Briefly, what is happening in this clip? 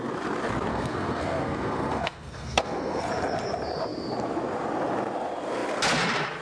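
Skateboard wheels rolling on asphalt: a steady rolling rumble with a few sharp clacks along the way.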